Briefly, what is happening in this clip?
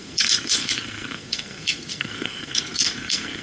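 Torque wrench ratcheting in short bursts of sharp clicks as flex-plate bolts are tightened on the crankshaft hub to 33–35 foot-pounds.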